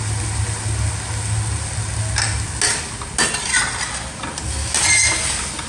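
Metal slotted turner scraping and clacking against a steel wok while food is stir-fried, over a steady sizzle. The scrapes and knocks come in a cluster from about two seconds in.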